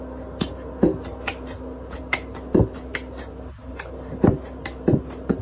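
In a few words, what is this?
laughter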